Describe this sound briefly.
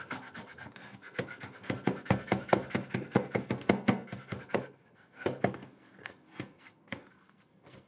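Hand tools cutting beech.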